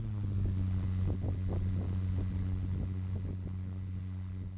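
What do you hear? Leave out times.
Electric motor and propeller of an FPV aircraft on the ground under return-to-home, humming with scattered ticks.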